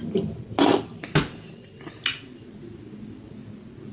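A drink taken from a glass, then the glass handled and set down: a sharp clink a little under a second in, a duller knock about half a second later, and a lighter click past the middle.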